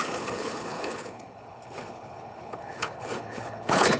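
The telescoping metal lift post of a pop-up camper's roof-raising mechanism being slid together by hand: a scraping rattle of metal on metal in the first second, then a few light clicks and knocks as the sections settle.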